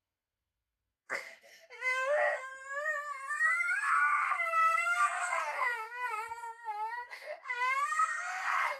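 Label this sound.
child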